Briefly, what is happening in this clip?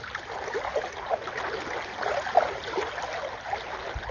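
Shallow river babbling and gurgling steadily over a rocky riffle.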